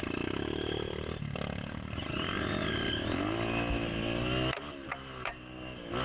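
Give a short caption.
Honda CRF230F dirt bike's single-cylinder four-stroke engine revving up and down as the throttle is worked on and off, with several sharp knocks and clatter from the bike over bumps.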